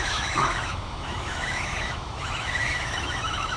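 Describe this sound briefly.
Spinning reel being cranked to bring in a hooked fish, a whirring that comes and goes in spells, over a low rumble of wind on the microphone.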